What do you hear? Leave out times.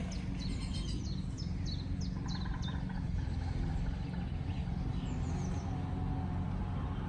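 A small songbird calling in quick runs of short, high, falling chirps, several times over, above a steady low rumble.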